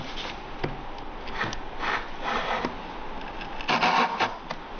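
Japanese pull saw cutting across a board in a series of uneven back-and-forth strokes, the teeth biting on the pull stroke; the strongest strokes come about four seconds in.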